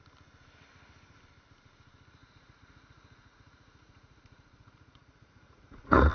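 Honda CB150 Invicta's single-cylinder engine running faintly at a steady, even low beat. About six seconds in, a brief loud burst breaks in over it.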